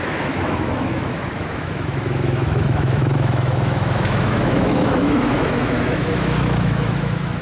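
A low vehicle-engine hum that swells about two seconds in and eases off near the end, with voices faintly under it.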